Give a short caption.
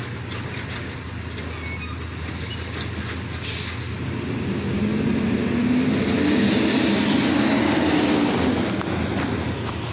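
Automated side-loader garbage truck pulling up: its diesel engine rises and falls in pitch as it approaches.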